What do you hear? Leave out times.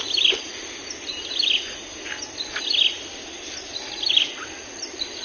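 Tropical forest ambience: a steady, high-pitched insect drone.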